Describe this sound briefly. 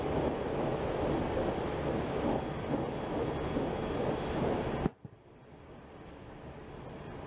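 Running noise of a JR Central Tokaido Line Home Liner train heard from inside the carriage: a steady, loud rumble of the train at speed.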